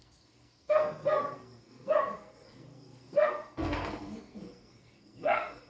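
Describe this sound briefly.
Livestock bleating: a series of short calls.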